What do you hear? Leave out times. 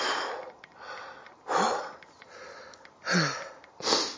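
A man breathing hard close to the microphone, out of breath from climbing uphill under a heavy backpack.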